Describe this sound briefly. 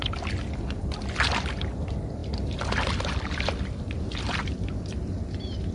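Hands sloshing and splashing in shallow muddy water, picking up snails, in a string of irregular wet splashes and squelches.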